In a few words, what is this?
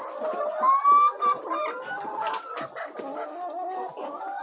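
chicken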